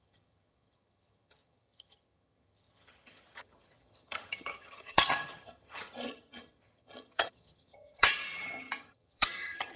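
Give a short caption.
Metal clinking and knocking from steel pieces and tools being handled, in irregular spurts.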